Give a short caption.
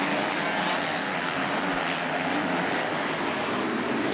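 Motocross bikes racing on a dirt track, several engines overlapping, their pitch rising and falling as the riders work the throttle.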